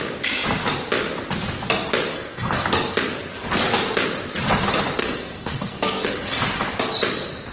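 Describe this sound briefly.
Quick footwork on a wooden squash court floor: irregular thuds of landing feet, with short high squeaks from shoe soles gripping the boards.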